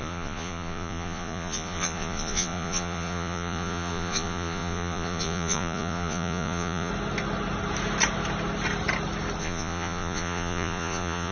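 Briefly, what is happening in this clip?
Tow truck engine idling steadily, with scattered sharp metal clinks from wheel-strap hooks and a ratchet buckle.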